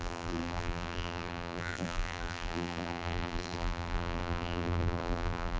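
Gentle waves lapping on a sandy sea shore, with four short, high bird chirps scattered through and a brief knock about two seconds in.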